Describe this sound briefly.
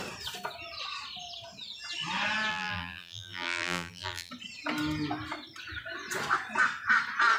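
Assorted bird calls, short chirps and clucking calls.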